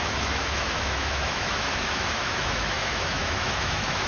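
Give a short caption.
Steady heavy rainfall, a constant even hiss of rain on surfaces.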